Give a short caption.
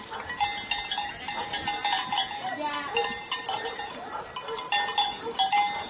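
Bells on grazing sheep clinking and ringing without a break, a steady jangle of many small strikes.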